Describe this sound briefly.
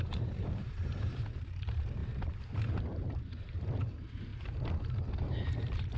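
Mountain bike ridden along a rough forest singletrack, heard from a camera mounted on the bike or rider: wind buffeting the microphone as a steady low rumble, with frequent clicks and knocks as the bike jolts over the ground.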